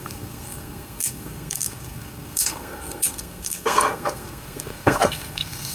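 A float-fishing rig being wound onto a plastic rig winder by hand: a few light, separate clicks and small handling rustles, about one every second.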